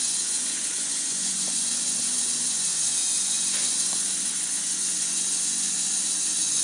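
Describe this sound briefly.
Steady high-pitched hiss.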